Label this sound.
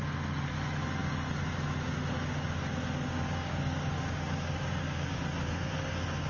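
dump truck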